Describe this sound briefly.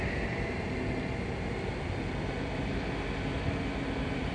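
Steady low rumble with a faint hum.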